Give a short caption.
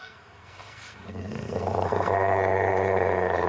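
A dog growling.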